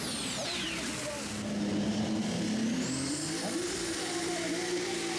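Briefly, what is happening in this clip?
Competition pulling tractor running loud.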